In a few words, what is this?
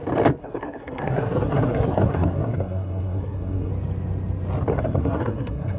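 boat engine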